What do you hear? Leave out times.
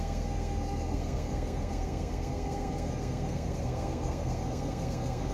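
Diesel-electric locomotives passing close by on the track, their engines running with a steady loud drone over the rumble of wheels on the rails.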